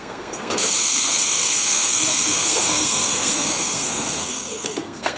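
Steam train letting off steam: a loud, steady hiss that starts abruptly about half a second in and cuts off sharply about four seconds later.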